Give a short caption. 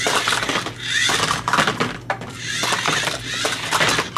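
Hard plastic capsules knocked over and clattering onto a tabletop, over and over, as a small remote-control toy car runs into the stacks. The toy car's electric motor whirs between the knocks.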